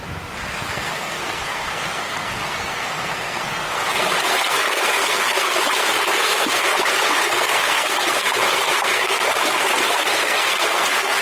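Small shallow stream flowing fast over a low rocky step, a steady splashing rush that gets clearly louder about four seconds in.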